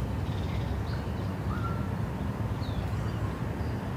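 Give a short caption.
Outdoor ambience: a steady low rumble with short bird chirps and whistles scattered here and there.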